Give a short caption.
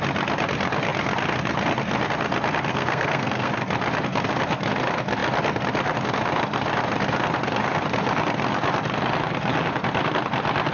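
Supercharged Chevy 468 big-block racing engine running on methanol with a 6-71 blower, on its first start after a full winter rebuild.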